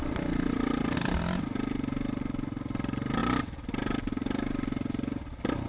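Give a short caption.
Dirt bike engine revving up and down while riding a rough trail, with knocks and clatter from the bumps.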